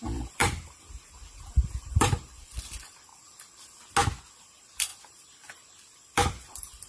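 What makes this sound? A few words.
chopping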